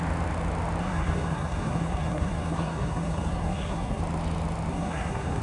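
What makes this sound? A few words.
crow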